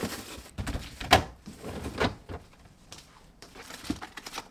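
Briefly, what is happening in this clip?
Kitchen handling sounds: a long run of knocks, clinks and clatter as dishes, pots and utensils are picked up, set down and worked with, with a few longer noisy stretches between.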